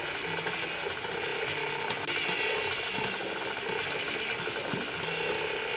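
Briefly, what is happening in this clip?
KitchenAid Classic stand mixer running steadily, its motor and gearbox whirring as the beater works a crumbly, dry flour-and-butter dough in a stainless bowl.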